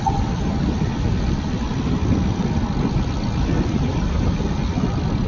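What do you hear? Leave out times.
Wind rumbling on the microphone of a camera on a moving road bike, with road noise: a steady, fluttering low rumble.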